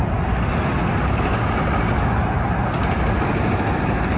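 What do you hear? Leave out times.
Steady wash of road traffic noise from busy roads and expressways, with no single vehicle standing out.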